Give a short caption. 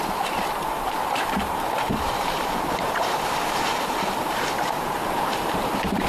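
Climbing line being pulled up through a tight tree crotch, the rope scraping and clicking against the bark in a run of short irregular jerks. The rasp tells of a tight crotch gripping the line.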